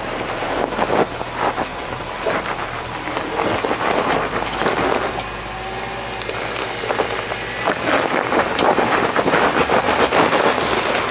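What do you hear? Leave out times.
Jeep Wrangler Rubicon crawling slowly over loose rock and gravel: tyres crunching and popping stones in many irregular cracks, over the low hum of the engine at crawl.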